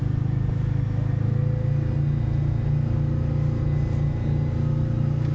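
Motorboat engine running steadily at a constant speed, one even engine note over a wash of noise.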